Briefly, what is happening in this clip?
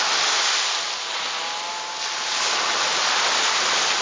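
Small ocean waves breaking and washing up the sand at the water's edge.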